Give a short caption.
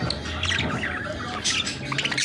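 Budgerigars chattering: a rapid, irregular stream of short high chirps and warbles.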